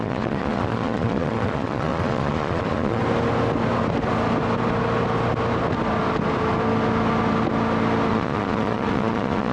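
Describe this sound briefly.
Jet boat's engine running steadily under way, its note shifting a little up and down now and then, over a constant rush of water and wind noise.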